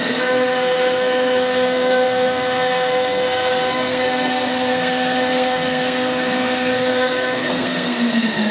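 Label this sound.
CNC router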